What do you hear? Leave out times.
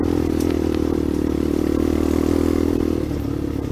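Dirt bike engine running at a steady, even pace while under way on a trail, heard up close from the rider's own bike.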